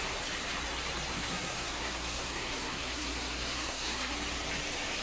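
Hot spring water pouring from spouts into open-air rock and stone pot baths, a steady splashing rush of water.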